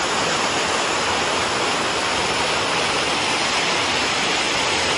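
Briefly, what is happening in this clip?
Waterfall pouring.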